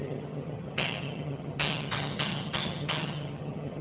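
Thin painter's glove being pulled and snapped on the hand: one sharp snap about a second in, then five quick snaps in a row. A steady low hum runs underneath.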